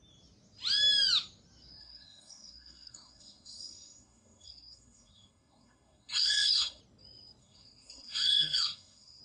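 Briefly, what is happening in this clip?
Great kiskadee calling.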